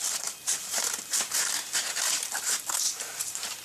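Scissors snipping through the edge of a paper padded mailer envelope: a string of short, crisp cuts with paper crinkling, the loudest a little after two seconds in and again near three seconds.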